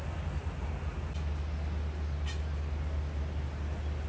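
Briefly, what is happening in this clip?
Low, steady rumble of a large motor yacht's engines and propellers churning water at the stern as it manoeuvres.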